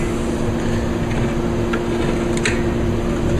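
Hot glue gun's trigger clicking a few times as glue is fed out onto the wood, each a short sharp click, over a steady low hum.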